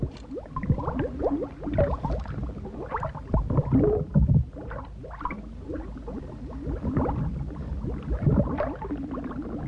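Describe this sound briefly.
Water splashing and sloshing in irregular bursts.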